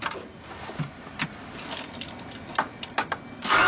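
Scattered clicks of keys at the ignition, with a faint high steady tone once the key is on. Near the end the starter of the 2002 Nissan Frontier's 3.3 L V6 begins cranking loudly for a cold start after the truck sat all day in sub-freezing cold.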